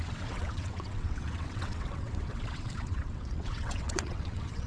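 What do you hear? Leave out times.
Water splashing and lapping at the shore, over a steady low rumble.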